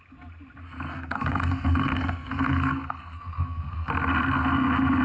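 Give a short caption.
Water rushing along the hull of a sailing yacht under way, over a steady low rumble.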